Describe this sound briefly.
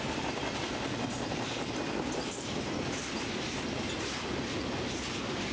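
Double-stack container train's well cars rolling past at speed: a steady rumble with the clickety-clack of wheels over rail joints.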